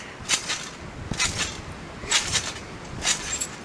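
Trampoline springs and mat creaking and clanking with each bounce as a child jumps, in pairs of sharp sounds about once a second.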